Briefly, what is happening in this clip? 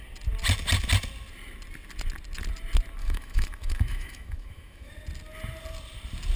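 Movement and handling noise on a body-worn camera as an airsoft player moves through a concrete building.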